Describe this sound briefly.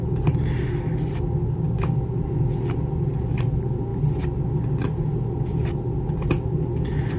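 Magic: The Gathering cards being flicked through one by one in the hand.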